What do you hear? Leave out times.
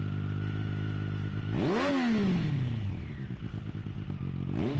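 Triumph three-cylinder motorcycle engine running through a Zard aftermarket exhaust.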